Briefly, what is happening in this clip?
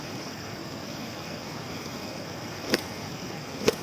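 Kitchen knife cutting through a small red onion and striking the aluminium mess-tin lid beneath it.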